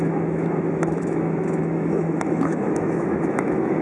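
Steady cabin noise inside an Airbus A320 taxiing after landing: a continuous low rumble with a constant hum, and a few faint clicks.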